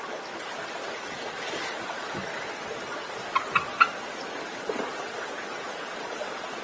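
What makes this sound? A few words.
bird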